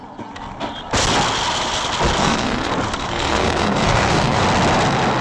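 A loud, steady rushing noise that starts abruptly about a second in, with a faint engine hum underneath.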